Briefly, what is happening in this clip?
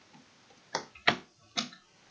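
A few faint computer mouse clicks.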